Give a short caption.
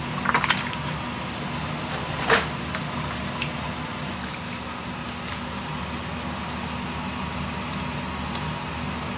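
Steady low mechanical hum of kitchen or market machinery, with a few sharp knocks and light liquid sounds as raw pig's feet are laid into a stainless steel pot of braising liquid.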